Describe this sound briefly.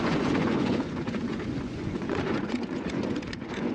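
Mountain bike rolling fast down dirt singletrack, heard from a camera mounted on the rider: tyres crunching over dirt and dry leaves, with frequent clicks and rattles from the bike over bumps.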